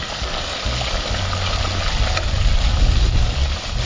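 Battered chicken pieces deep-frying in a pot of hot oil: a steady, loud sizzle, with a low rumble underneath and one sharp click about two and a half seconds in.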